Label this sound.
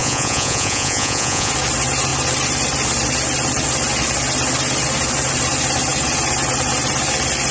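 sewing machine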